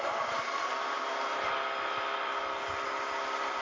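Wells-Index vertical milling machine switched on right at the start, its spindle running with a steady whine of many tones, while a drill bit is fed down into a steel part to drill a hole.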